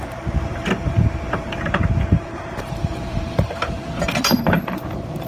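Light knocks and a few sharp metallic clinks as a motorcycle rear wheel is slid out of the swingarm, with its chain, sprocket and axle spacers knocking together. The sharpest clink comes about four and a half seconds in, with a quick cluster near the end.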